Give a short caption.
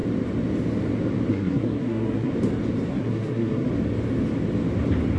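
New York City subway L train car pulling out of a station, heard from inside the car.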